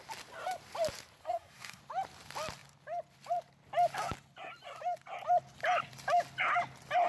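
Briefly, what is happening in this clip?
A brace of beagles giving tongue on a rabbit's scent trail.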